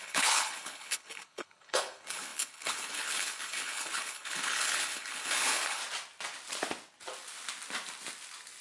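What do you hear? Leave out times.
Plastic mailer bag being cut and torn open by hand: crinkling and rustling plastic broken by several sharp snaps.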